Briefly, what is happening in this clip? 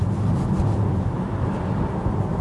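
Steady low road and tyre rumble inside the cabin of an electric Tesla Model 3 on 20-inch wheels, cruising at around 25 mph with no engine note.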